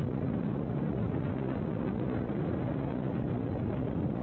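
Freight train rolling past, a steady rumble of wheels on the rails.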